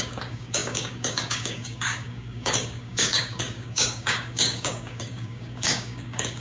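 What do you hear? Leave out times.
Patent leather tap shoes striking a hard floor in unaccompanied tap dancing: quick, irregular runs of sharp clicks.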